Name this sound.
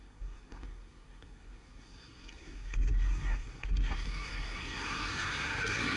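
dirt bike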